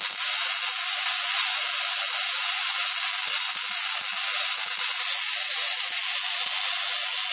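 High-voltage arcs striking from an electrode to the base pins of an oscilloscope CRT: a steady, loud, high hiss.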